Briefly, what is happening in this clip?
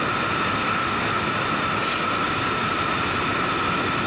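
Motorcycle riding along at steady speed: engine and a steady rush of wind, with a constant whine.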